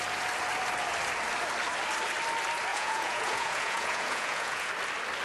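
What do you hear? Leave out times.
Large arena crowd applauding steadily, with some cheering above the clapping.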